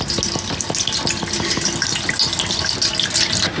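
Purple degreaser poured in a steady stream into a stainless steel kitchen pan, splashing as the pan fills.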